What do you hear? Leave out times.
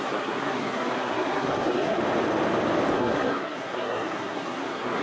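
Class 165 Turbo diesel multiple units moving slowly through the station throat.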